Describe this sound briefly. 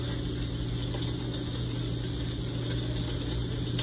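Steady kitchen background noise: a low hum under an even hiss, with faint clicks and rattles of a plastic food container being handled.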